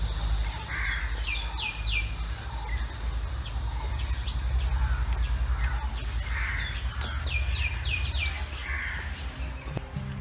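Birds calling in the background: two bursts of short, quick falling chirps, several in a row each time, over a steady low rumble.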